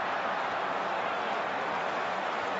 Soundscapes > Other
CRWDReac-SOCCER Millerntor Stadium Crowd Reaction General Ambience 01 PHILIPP FEIT FCSP 29.546 Sound Of Sankt Pauli
Authentic live ambience from FC St. Pauli’s Millerntor Stadium, capturing the vibrant atmosphere of 29,546 enthusiastic fans.
Reaction, Crowd, Atmosphere, Millerntor, Football, Stadium, General, Ambience, SanktPauli, Soccer